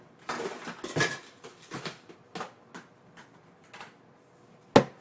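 Small hard objects rattling and clinking as they are rummaged through and handled, then a few separate clicks and one sharp, loud click near the end.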